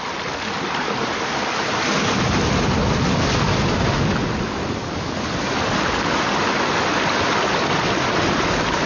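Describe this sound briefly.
Sea waves breaking over rock ledges and washing through the rocks, with a steady rush of surf.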